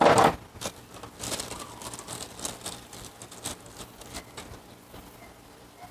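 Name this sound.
plastic bag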